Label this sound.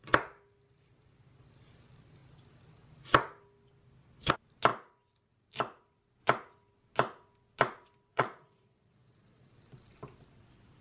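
knife chopping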